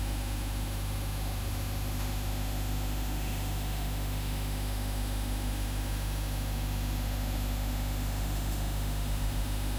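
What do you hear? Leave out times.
Steady electrical hum with an even hiss: the background noise of the recording, with no other sound.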